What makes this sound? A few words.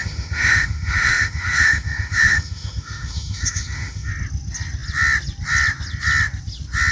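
crow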